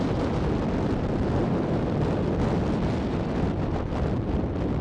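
Steady wind buffeting the microphone over the running noise of a moving passenger train, heard from the open window or door of a coach.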